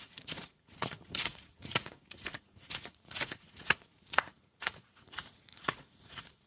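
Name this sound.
footsteps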